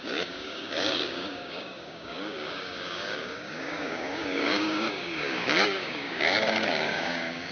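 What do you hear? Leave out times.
Several MX1-class motocross bikes racing at once, their engines revving up and dropping off again and again as the riders work the throttle around the track.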